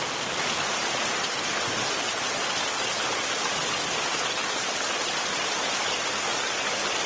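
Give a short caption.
Heavy rain pouring down, a steady even hiss that holds without let-up.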